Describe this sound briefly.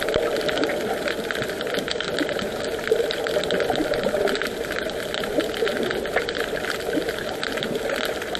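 Underwater noise heard through an action camera's waterproof housing: a steady muffled hiss of moving water with many scattered clicks and small knocks.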